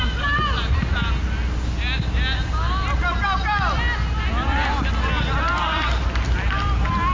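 Distant shouts and calls of voices across a soccer field during play, many overlapping, over a steady low hum.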